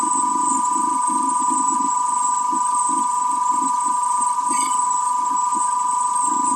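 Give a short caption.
A running battery-fed motor and DC boost converter rig: a steady high electrical whine over a faint flickering hum, with a few faint ticks.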